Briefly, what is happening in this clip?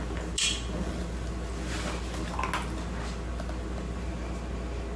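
A few sharp small clicks or taps.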